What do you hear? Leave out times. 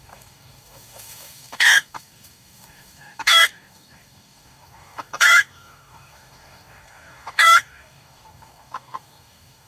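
Red junglefowl hen cackling, the call a hen uses to summon the rooster.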